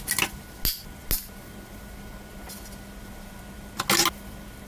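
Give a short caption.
A metal blade scraping and prying at a corroded diecast model Lamborghini, with irregular sharp clicks and clatter as its small metal and plastic parts are worked loose, handled and set down on a hard table.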